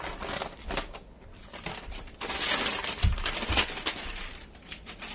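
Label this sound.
baking paper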